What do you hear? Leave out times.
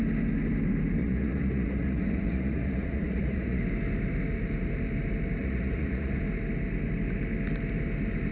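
Fire engine's diesel engine running steadily at constant speed as it pumps water into a hose line, a low hum with a faint higher whine.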